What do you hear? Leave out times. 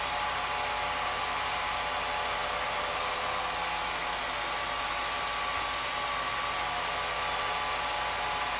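Film projector running: a steady motor whir with a constant hum of tones over a hiss, unchanging throughout.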